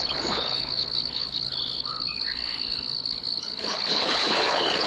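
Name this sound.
water splashing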